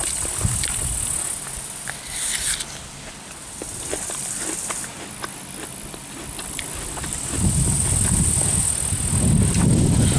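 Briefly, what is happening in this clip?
Apple being chewed close to the microphone: crisp crunching with small mouth clicks and smacks.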